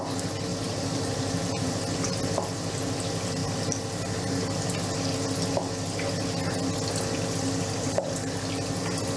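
Gram-flour-battered potato patties (aloo chop) frying in hot oil in a frying pan: a steady sizzle, with a few light taps of a wooden spatula against the pan as the patties are turned.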